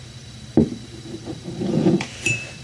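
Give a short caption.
Thick glass beer mug handled on a wooden desk.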